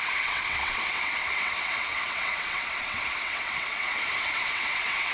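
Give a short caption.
Whitewater rapids rushing steadily around a kayak, swelling and easing slowly.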